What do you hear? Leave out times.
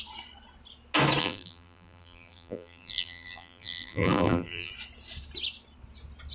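Small birds chirping and calling on and off throughout, with scattered sharp clicks and knocks from hand work on a riding mower's engine.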